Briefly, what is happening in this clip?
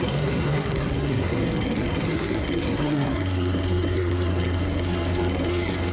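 Semi truck's diesel engine running while the truck drives slowly through a yard, heard from inside the cab.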